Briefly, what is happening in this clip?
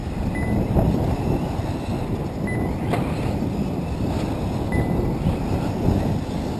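Wind buffeting the microphone in a steady low rumble.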